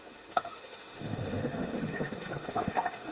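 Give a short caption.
Scuba diver breathing through a regulator underwater.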